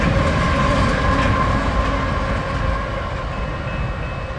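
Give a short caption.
Loaded coal train's hopper cars rolling along the rails with a steady ringing tone over the rumble, growing fainter as the train moves away.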